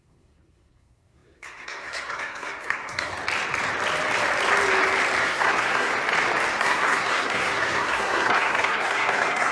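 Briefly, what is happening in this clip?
Audience applauding.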